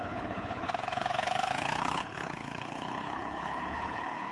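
PCC tram running along curved street track, with a steady squeal from the wheels on the rails over the rumble of the car. About a second in, a rapid buzzing rattle joins it and cuts off abruptly about a second later.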